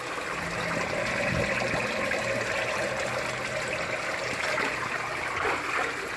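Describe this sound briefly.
Water splashing and churning in a fish tank as red tilapia thrash in shallow water during netting, over a steady trickle of running water.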